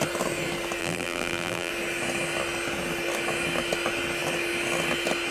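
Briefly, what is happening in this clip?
Electrolux electric hand mixer running steadily, its beaters whipping egg whites to foam in a stainless steel bowl.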